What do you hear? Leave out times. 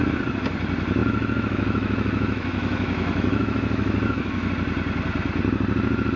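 Triumph Scrambler 1200 XC's 1200 cc parallel-twin engine under way, pulling up through the gears with the pitch rising in each gear and dropping at each shift.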